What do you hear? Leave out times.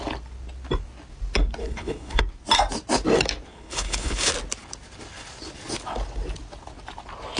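Close-miked eating sounds: slurping spicy chili broth from a bowl and chewing, with chopsticks clicking against the bowl.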